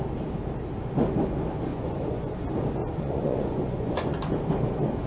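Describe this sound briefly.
Running noise of a train heard from inside the carriage: a steady low rumble of wheels on rail, with irregular clicks and clacks over rail joints and points.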